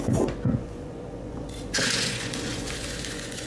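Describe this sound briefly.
A ground dry oat mixture pouring out of a food processor bowl into a mixing bowl: a couple of light knocks of the bowl being handled.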